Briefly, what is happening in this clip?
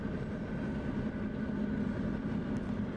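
A car driving at road speed, heard from inside the cabin: a steady, loud rumble of road and wind noise.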